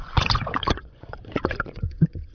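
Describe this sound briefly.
Water sloshing, bubbling and splashing around an action camera as it is carried underwater and breaks the surface, over a muffled underwater rumble, with frequent short splashes throughout.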